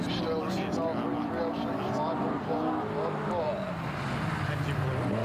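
Several autograss race car engines running at fairly steady revs, their pitch wavering a little and firming up near the end. A commentator talks over them.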